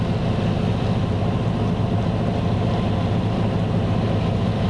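A 1936 wooden power yacht's inboard engine running steadily at cruising speed, about 1650 RPM, a constant low drone.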